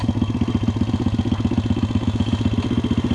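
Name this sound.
motorcycle engine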